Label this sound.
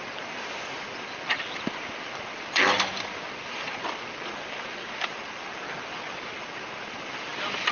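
bow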